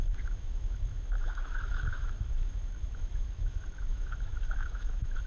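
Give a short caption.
Kayak paddle strokes.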